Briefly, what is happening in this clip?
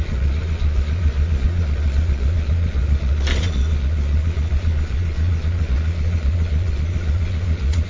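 A 1967 Chevelle SS's V8 engine idling with a steady, deep, loping rumble, heard from inside the cabin.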